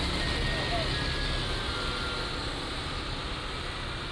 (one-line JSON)
{"title": "Minzu Rd., Pingtung City - Traffic Sound", "date": "2014-10-31 20:11:00", "description": "Traffic Sound\nBinaural recordings\nSony PCM D100+ Soundman OKM II", "latitude": "22.67", "longitude": "120.48", "altitude": "32", "timezone": "Asia/Taipei"}